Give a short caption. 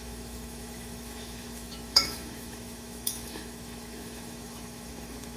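Metal fork clinking against a ceramic plate: about seven sharp clinks at uneven gaps.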